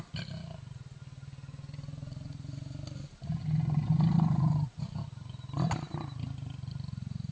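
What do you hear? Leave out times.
A male leopard growls continuously in low, rough tones at its reflection in a mirror.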